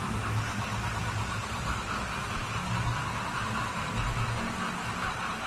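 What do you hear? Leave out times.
Model railway train running: the steady whirr of its small electric motor and gears.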